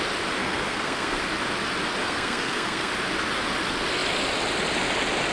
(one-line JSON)
{"date": "2011-07-11 16:07:00", "description": "The border river Our here recorded under a bridge on a warm summer evening.\nUntereisenbach, Our\nDer Grenzfluss Our hier aufgenommen unter einer Brücke an einem warmen Sommerabend.\nUntereisenbach, Our\nLa rivière frontalière Our enregistrée ici sous un pont, un chaud soir d’hiver.\nProject - Klangraum Our - topographic field recordings, sound objects and social ambiences", "latitude": "50.00", "longitude": "6.15", "timezone": "Europe/Berlin"}